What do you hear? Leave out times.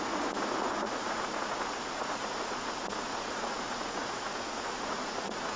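Steady hiss of an old optical film soundtrack, with about seven short, sharp clicks and pops scattered through it.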